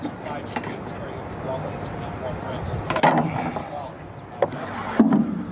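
Tomato-cage wire clinking and rattling as its leg ends are bent over with a hand tool, the wire knocking against a plastic bucket. A sharper clatter comes about two and a half seconds in, and there is a heavier handling knock of the bucket near the end.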